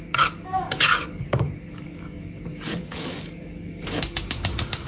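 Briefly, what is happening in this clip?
Small kitchen knife chopping an onion on a wooden cutting board.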